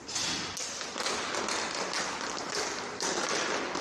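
Inline hockey sticks and puck clacking on a plastic sport-tile floor as play starts from a faceoff, a run of irregular sharp taps, with skate wheels rolling over the tiles.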